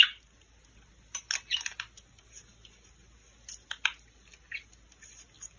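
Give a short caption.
Budgerigar making soft, scattered chirps and clicks.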